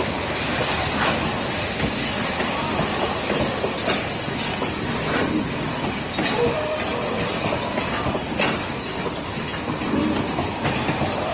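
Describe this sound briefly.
Loaded freight wagons of a goods train rolling slowly past. Steel wheels rumble continuously and clack irregularly over rail joints.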